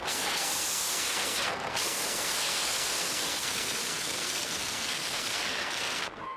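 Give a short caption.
Holden VE Commodore SS-V's 6.0-litre V8 revving hard under a drift, with tyres squealing and a heavy rush of wind and road noise.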